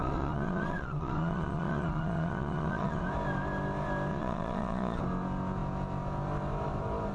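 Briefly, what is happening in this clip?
Rally car engine running hard, heard from inside the cabin. The pitch climbs and falls repeatedly and drops sharply several times at gear changes, over a steady rush of tyre and road noise.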